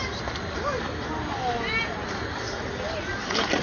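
Scattered distant calls from players and spectators over a low murmur, then near the end a sharp crack of a baseball bat hitting the pitched ball.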